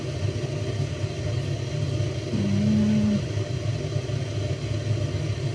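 A steady low background rumble, with a brief low hum about two and a half seconds in.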